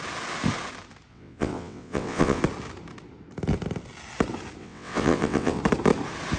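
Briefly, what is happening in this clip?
Fireworks display.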